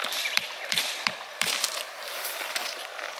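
Hammer striking a steel chisel set on a geode, four sharp blows about a third of a second apart, splitting the geode open.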